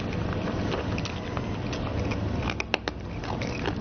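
A cat eating dry kibble: a run of small, crisp crunches as it chews, with a few sharper clicks about three seconds in.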